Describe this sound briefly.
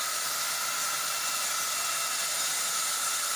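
Horizontal band sawmill cutting dry valonia oak, its band blade running through the log in a steady loud hiss with a thin steady whine over it.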